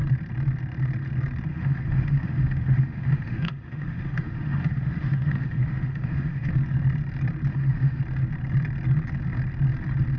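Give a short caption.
Engine of a vehicle running steadily with a constant hum while riding over sand.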